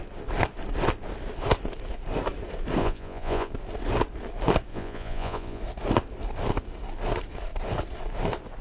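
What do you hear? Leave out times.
Shaved ice crunching, bitten and chewed close to the microphone in a dense run of crisp crunches.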